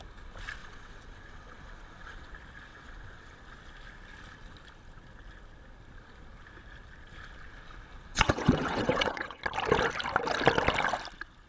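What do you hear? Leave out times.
Sea water sloshing and splashing around a camera held at the surface in the surf.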